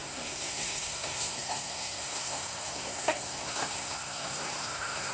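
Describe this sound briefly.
Chicken and spice masala frying in a stainless-steel pot while a wooden spoon stirs it.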